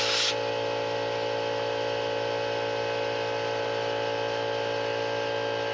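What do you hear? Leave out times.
A corded half-inch hammer drill with a high-speed-steel step bit cuts through metal under a blast of compressed air.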